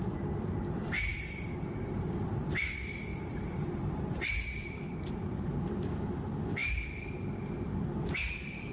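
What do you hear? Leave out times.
Taekwondo pattern techniques performed one after another.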